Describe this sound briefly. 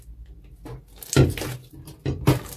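Hands squeezing and kneading wet slime packed with small beads, making dense, irregular sticky pops and clicks with a few louder snaps.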